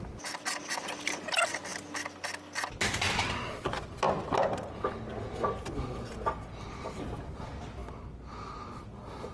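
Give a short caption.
Ratchet wrench with a twist socket clicking as it works a rusted, rounded-off 13 mm exhaust hanger nut loose, with metal knocks and clanks.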